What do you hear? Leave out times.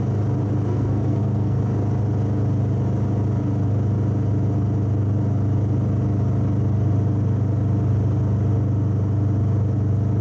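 Twin-carburettor Subaru EA81 flat-four engine pulling at a steady speed, heard from inside the cabin as a loud low drone at constant pitch, mixed with road noise.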